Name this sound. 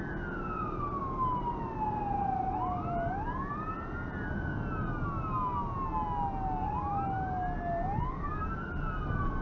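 siren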